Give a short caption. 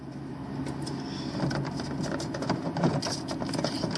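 Hands handling the stripped end of a 10-gauge electrical cable, working its wires apart: a run of irregular clicks, taps and rustles.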